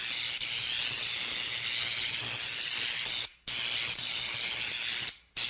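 A loud, steady hissing noise, strongest in the high range, that drops out twice for a moment and cuts off suddenly near the end.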